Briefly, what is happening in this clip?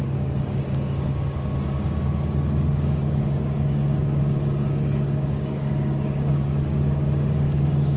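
Motor vehicle travelling at a steady speed: a continuous low engine drone with road noise.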